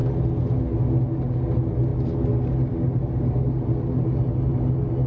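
Airliner cabin noise as the plane taxis: the engines and cabin air running as a steady hum over a low rumble.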